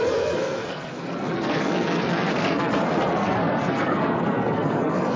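Rocket engines at liftoff: a loud, steady rush of noise that dips briefly about a second in.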